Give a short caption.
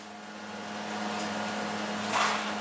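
Stick (arc) welding with 3/32 electrodes on an ESAB 215ic: the arc crackles and hisses in three long runs with short breaks between them, over a steady hum. A couple of sharp knocks come during the breaks.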